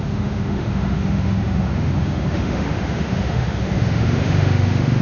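Street traffic: motor vehicle engines running close by, a low steady hum that grows louder about four seconds in as a vehicle comes nearer.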